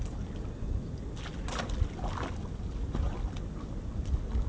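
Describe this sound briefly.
A bird calls over and over in short, evenly spaced notes above a low rumbling outdoor background. A hooked carp thrashes and splashes at the water's surface, with sudden splashes and knocks scattered through.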